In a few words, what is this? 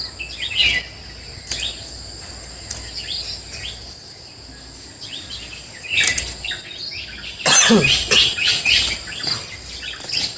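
birds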